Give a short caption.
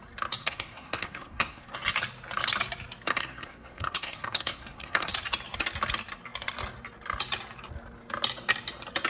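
Plastic marbles clattering and rolling through a building-block marble run: a dense run of irregular clicks and knocks as they drop along plastic tracks, ride up a spiral lift tower and spin around a plastic bowl.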